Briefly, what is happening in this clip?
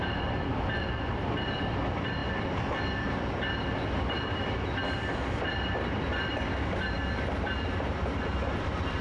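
Amtrak Southwest Chief passenger train with bi-level Superliner cars rolling slowly along the station track.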